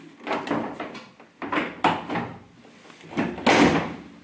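Citroën C1 hatchback tailgate being swung down and handled, a series of clunks and knocks from the metal panel, the loudest about three and a half seconds in.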